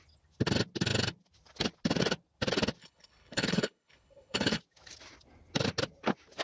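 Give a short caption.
A metal hand tool scraping inside a small machined metal turner's cube in a series of short, irregular strokes with brief pauses between them.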